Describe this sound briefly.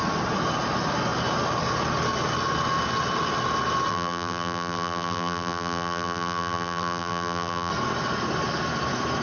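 Bear Cat 1260 feed grinder running under power, its hammer mill, belts and auger turning with a steady mechanical drone.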